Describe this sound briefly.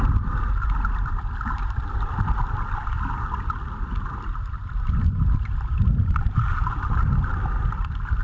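Muffled underwater noise from a camera in its waterproof housing moving through the water.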